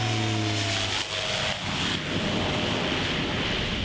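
Crop-duster plane making a low pass, its engine and propeller drone sliding down in pitch as it goes by, followed by a steady rushing noise.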